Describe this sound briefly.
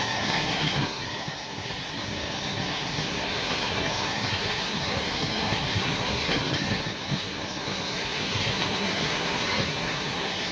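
A moving train heard from on board: a steady loud rumble with the fast clatter of wheels on the rails.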